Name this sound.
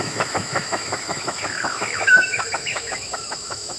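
insects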